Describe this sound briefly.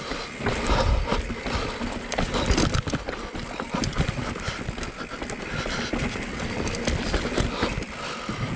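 Cube Stereo 170 full-suspension enduro mountain bike running down a rocky forest trail.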